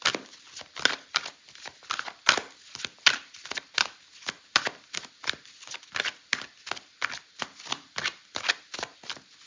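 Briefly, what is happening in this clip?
A deck of cards being shuffled by hand.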